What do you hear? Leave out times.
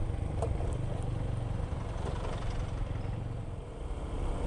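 Motorcycle engine running while riding at low road speed, with wind rushing over the microphone.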